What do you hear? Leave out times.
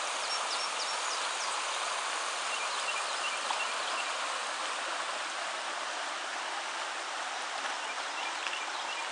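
Shallow stream rushing over rocks and gravel, a steady running-water sound, with a few faint short high chirps now and then.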